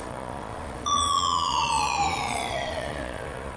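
A high, pitched whine with overtones that starts suddenly about half a second in and slides steadily down in pitch for about two and a half seconds, over a hiss that fades in the first moments.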